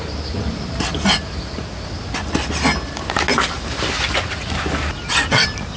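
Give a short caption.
A kitchen knife cuts pig intestine into pieces on a wooden chopping board.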